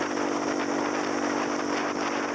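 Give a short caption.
Motor scooter engine running at a steady cruising speed, an even drone that does not change, under a constant rush of wind and road noise.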